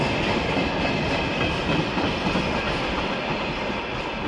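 Freight train of oil tank cars rolling past at speed, wheels clacking over the rail joints under a steady rumble. It fades slowly as the last wagons draw away.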